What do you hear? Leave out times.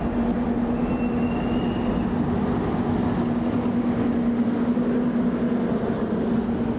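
PKP EU06 electric locomotive pulling a train slowly past at close range: a steady electric hum over the rumble of wheels on rails.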